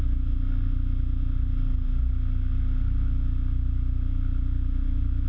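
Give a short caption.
Align T-REX 800E electric RC helicopter hovering: a steady high-pitched brushless-motor whine over a heavy low rumble of rotor wash, heard from on board.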